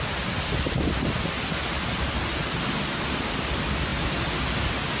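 Heavy wind-driven rain from a hurricane's outer rain band: a steady rushing hiss, with gusts of wind buffeting the microphone, the strongest about a second in.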